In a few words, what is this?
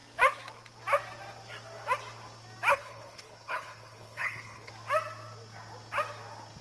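dog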